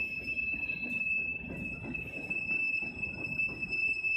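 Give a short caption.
Freight train of coal hopper cars rolling past: a steady rumble of steel wheels on rail.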